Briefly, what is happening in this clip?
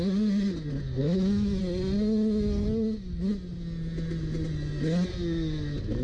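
Motocross bike's engine revving up and easing off over and over as it is ridden around a dirt track, its pitch climbing and falling with throttle and gear changes.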